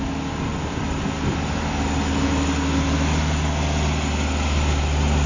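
Dump truck's diesel engine pulling hard up a steep climb, a steady low drone that grows louder as the truck passes close by.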